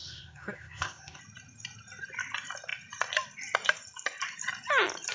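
Water trickling from a metal pot into a steel bowl of ground mustard paste, then a spoon stirring the thinned paste, with scattered light clinks and taps of the spoon against the steel bowl.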